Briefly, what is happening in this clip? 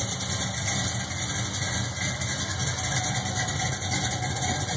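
Chevrolet 5.3-litre LS V8 idling steadily through a newly fabricated exhaust of Kooks headers, a 3-inch X-pipe and two-chamber Flowmaster mufflers with turn-down tips.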